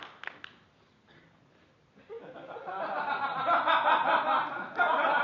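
A few last hand claps, then after a short lull audience laughter builds from about two seconds in and grows louder toward the end.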